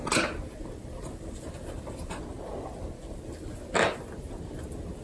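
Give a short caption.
A few soft taps and knocks from a cat playing with a small rubber balloon on wooden floorboards.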